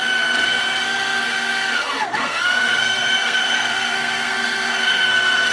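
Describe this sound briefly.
A homemade roof crane's winch motor runs with a steady high whine while winding its cable.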